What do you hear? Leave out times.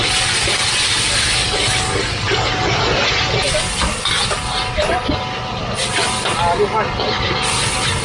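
Flat rice noodles stir-fried in a large wok: a metal spatula scrapes and knocks against the wok, with bursts of sizzling hiss.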